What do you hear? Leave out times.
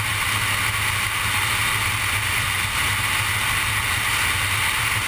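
Steady road noise of a car cruising: tyre and wind noise over a low hum, at an even level with no changes.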